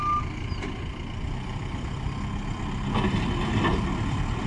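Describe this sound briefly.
Mahindra SX backhoe loader's diesel engine running under load as it pushes soil.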